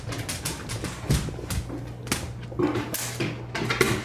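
Dogs' nails clicking irregularly on a laminate floor as they walk, over a low steady hum.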